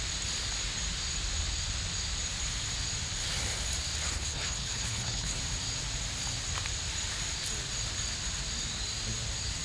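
Steady wind rumble on the microphone over a constant hiss, with a faint steady high tone above it and a few faint clicks.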